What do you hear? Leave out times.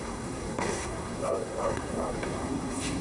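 Tennis rally on a hard court: tennis balls struck by rackets and bouncing, heard as sharp pops at irregular intervals.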